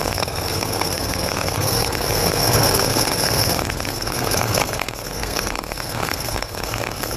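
Car driving on a snow-covered road, heard from inside the cabin: a steady low rumble with dense crackling of the tyres on snow.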